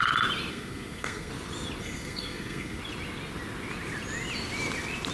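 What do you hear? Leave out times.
Distant woodland birdsong.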